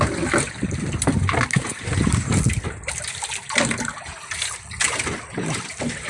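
Water splashing and sloshing around a small fishing boat, with irregular knocks and rustles from handling a caught fish over the boat's live-well box. The loudest moment is a burst just after the start.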